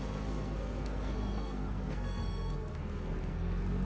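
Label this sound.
backhoe loader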